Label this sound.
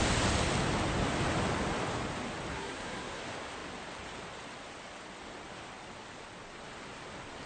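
sea waves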